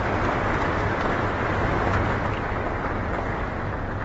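Audience applauding, swelling at the start and easing off toward the end.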